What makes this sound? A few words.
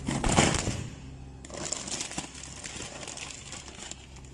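plastic bag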